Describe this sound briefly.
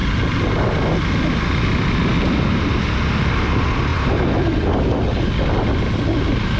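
KTM Duke 390's single-cylinder engine running as the motorcycle rides on and picks up speed.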